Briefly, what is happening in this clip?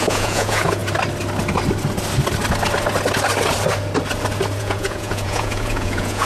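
Thin pastry dough being stretched by hand on a wooden table: irregular soft pats, taps and rustles as the sheet is lifted, dropped and its edges pulled out.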